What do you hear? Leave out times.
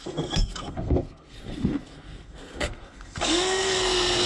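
Irregular knocks and scrapes of metal tools being handled and worked on a rusty valve wheel.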